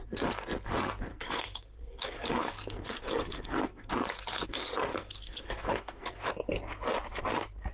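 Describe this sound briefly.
Close-miked biting and chewing of frozen buckwheat ice discs: a dense run of sharp, crackling crunches as the ice breaks between the teeth.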